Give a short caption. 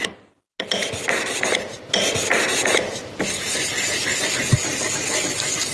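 A wooden accordion part being sanded by hand.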